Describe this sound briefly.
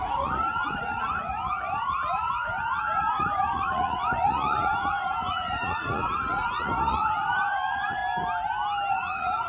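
Many police and emergency vehicle sirens wailing at once, their slow rising and falling tones overlapping out of step, over a low rumble of traffic.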